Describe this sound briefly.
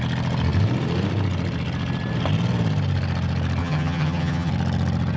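Several demolition-derby cars' engines running and revving together.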